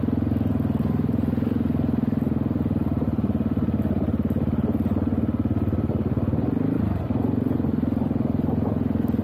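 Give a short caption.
GPX Moto FSE300R dirt bike engine running hard and steady, with scattered knocks.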